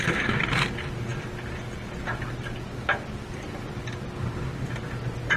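Fish dropped into a plastic cooler and the lid shut: a short clatter of handling at the start, then a sharp click about three seconds in and another near the end, over a steady low hum.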